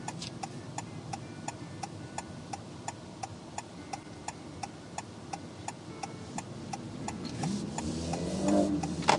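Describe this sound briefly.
A car's turn-signal indicator ticking steadily inside the cabin, over the low rumble of tyres on the road.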